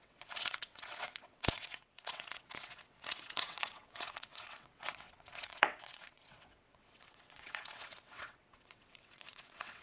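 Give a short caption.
Dried slime packed with foam beads and straw pieces squeezed and pressed by hand.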